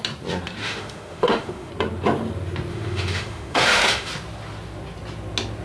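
Live click beetles jumping inside a covered frying pan, clicking irregularly against the glass lid and the metal pan, with a louder clattering burst about three and a half seconds in.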